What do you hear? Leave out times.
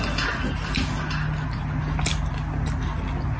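Eating sounds: a fork clicking now and then against the bowls and chewing on fried potatoes and fishballs, over a low steady hum.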